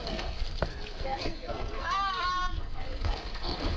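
Water splashing and sloshing around a child swimming in a spring-fed pool, with voices chattering and a high-pitched voice calling out once, about halfway through, rising and then holding its pitch.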